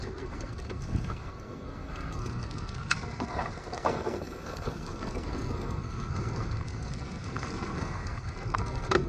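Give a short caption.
Luna X2 electric mountain bike ridden fast down a dirt singletrack: steady rush of tyre and wind noise, with the crackle of tyres over dry leaves and dirt. Occasional sharp knocks from the bike going over bumps.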